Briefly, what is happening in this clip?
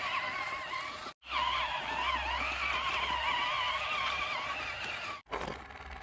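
Small electric motors and plastic gearboxes of toy RC vehicles whining, the pitch wavering up and down as they strain under load.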